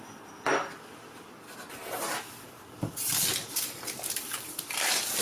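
A small ceramic dish is set down on the cutting mat with one sharp knock about half a second in. Then comes a run of dry rustling and scraping as a pad of watercolour paper is lifted and handled.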